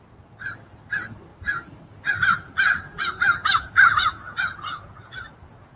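A bird calling: a run of about a dozen short, repeated calls that come closest together in the middle and stop about half a second before the end.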